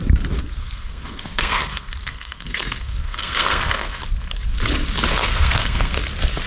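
Dry leaf litter and grass crackling and rustling as they are disturbed, with a single thump about half a second in.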